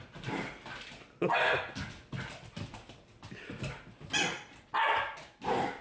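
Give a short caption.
Dog barking in play.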